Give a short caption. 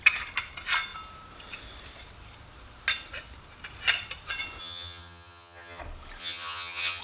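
Steel milling cutters being lifted dripping out of a tub of EvapoRust and stacked, clinking against one another with each clink ringing briefly; a few single clinks.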